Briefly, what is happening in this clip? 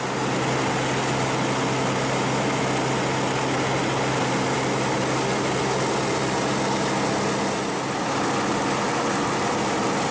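Light aircraft's propeller engine droning steadily, heard from inside the cabin.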